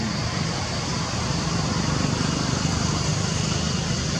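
Steady outdoor background noise with no distinct event: a continuous low rumble and an even high hiss.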